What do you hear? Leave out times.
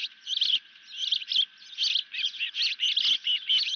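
Ospreys on the nest calling.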